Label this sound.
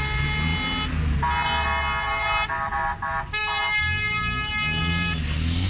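car horn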